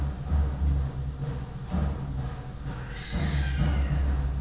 Istanbul, Tarlabasi. - Ramadan wake-up drum-call to eat at 3.35h in the morning